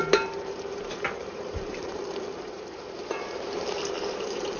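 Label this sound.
sizzling sauce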